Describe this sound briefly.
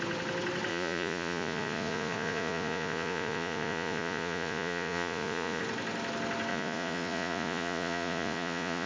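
Engine driving an abaca decorticating machine, running steadily.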